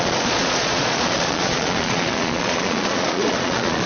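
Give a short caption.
Amphibious duck tour vehicle underway on its propeller: a steady rush of churning wake water along the hull, with the engine running underneath.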